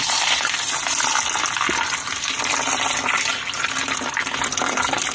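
Water being poured into a cooking pot onto dal, rice and soya chunks to soak them, a steady splashing pour that starts suddenly about a third of half a second in.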